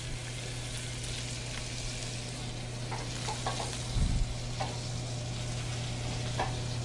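Panko-breaded walleye fillets sizzling in canola oil and butter in a stainless steel skillet. About halfway through there is a short low thump, followed by a few light clicks as a metal spatula works in the pan to turn a fillet.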